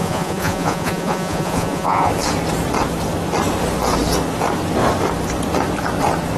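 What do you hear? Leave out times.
A person chewing mouthfuls of jjamppong noodles and seafood, giving many small wet clicks.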